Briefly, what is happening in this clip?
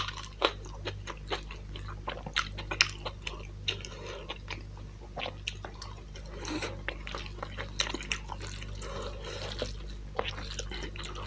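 Close-up chewing of mutton kofta biryani.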